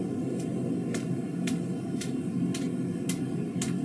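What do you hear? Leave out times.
Gas forge running with a steady roar.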